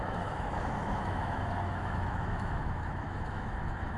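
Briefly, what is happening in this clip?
Steady road and engine rumble of a moving vehicle, an even loud noise that does not change.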